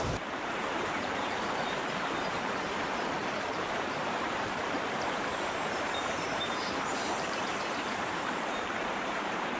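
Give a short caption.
Rushing water of Takakkaw Falls and the glacial river below it: a loud, even roar with a few low bumps.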